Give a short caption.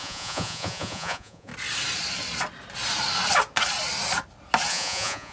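Plastic cover film being smoothed back down onto a sticky diamond-painting canvas, a rubbing, rustling sound in several sweeping strokes with short pauses between them.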